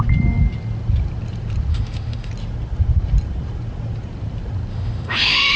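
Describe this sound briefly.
Two cats squaring off for a fight.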